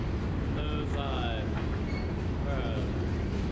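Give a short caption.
Freight cars rolling past on steel wheels, with a steady low rumble of wheels on rail and frequent short high squeals and screeches from the wheels.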